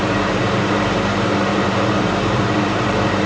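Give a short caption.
Beko WKB 61022 front-loading washing machine in its spin phase: a steady motor hum over the rush of the turning drum.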